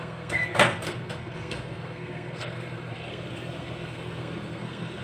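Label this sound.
microwave oven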